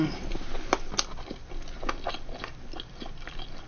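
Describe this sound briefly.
A person chewing a bite of French toast with whipped cream: wet mouth sounds with many small clicks.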